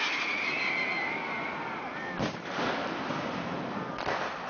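Aerial fireworks: a high whistle that slowly falls in pitch for about two seconds, then two sharp bangs of shells bursting, about two seconds apart, each trailing off in an echo.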